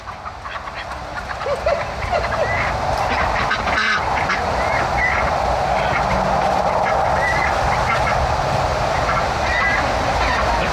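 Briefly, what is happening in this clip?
A flock of poultry calling loudly and continuously.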